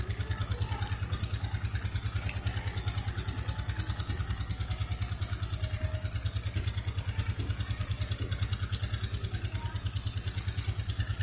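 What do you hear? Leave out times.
A small engine running steadily, a low rumble with a fast, even throb.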